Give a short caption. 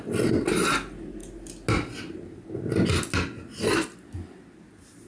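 Dressmaker's shears snipping through stretch velvet fabric in quick runs of cuts, a sharp stroke each time the blades close.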